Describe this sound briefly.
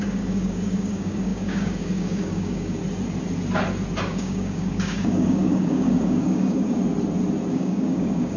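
Steady low hum of the bakery's gas-fired flame oven running, with a few short sharp knocks from the wooden peel being handled.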